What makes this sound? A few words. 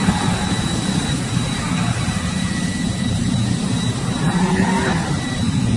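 toy car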